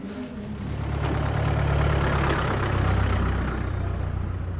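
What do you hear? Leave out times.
A motor vehicle driving past.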